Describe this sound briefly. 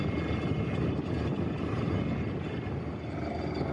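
Truck-mounted borewell drilling rig running steadily under load, with compressed air blowing water and rock cuttings out of the bore in a continuous rushing spray; the water shows the well has struck water at depth.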